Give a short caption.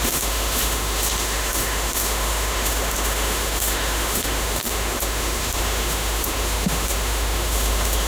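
Honeycomb cappings on a frame of old, crystallised honey being scratched open with a tool, a run of light, irregular scratchy clicks. The comb is opened so the bees will take up and rework the honey.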